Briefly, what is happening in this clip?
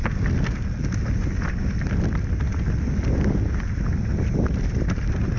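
Mountain bike descending a rough trail, with wind buffeting the microphone over the tyre rumble. Frequent clicks and knocks come from the bike rattling over bumps.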